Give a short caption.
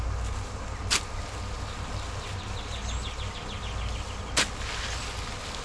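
A garden fork digging into and turning over wet leaf litter and compost bedding.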